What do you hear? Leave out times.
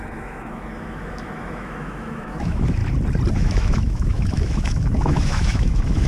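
Outdoor ambience on a kayak at sea: wind on the microphone and water noise around the hull.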